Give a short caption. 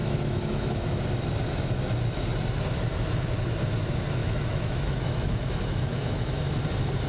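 Dodge Charger heard from inside the cabin while cruising on the highway: a steady low engine and road drone with tyre noise.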